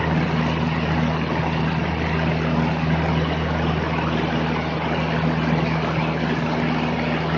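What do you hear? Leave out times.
Single-engine high-wing plane's piston engine and propeller running steadily in cruise flight, a constant low drone under a heavy, even rush of airflow.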